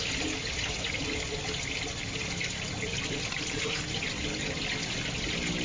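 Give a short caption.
Steady rush of running water, as from a forest stream, with a few light clinks of metal utensils.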